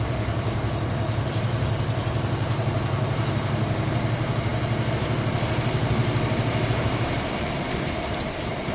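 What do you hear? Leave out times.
Engine and road noise heard from inside a vehicle driving at speed on a highway.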